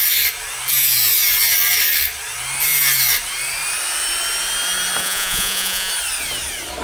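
Rotary motor tool grinding grooves into steel office staples in three short bursts of contact, then running free with a steady whine that falls in pitch as the motor winds down near the end.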